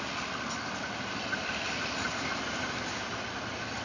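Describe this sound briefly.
Diesel locomotive and passenger coaches of the Maitree Express passing at close range, the wheels running loudly over the rails.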